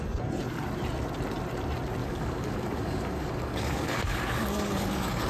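Spicy braising sauce simmering and bubbling with meat in a stainless steel pot. It gets louder about three and a half seconds in as a wooden spatula stirs it, knocking twice against the pot.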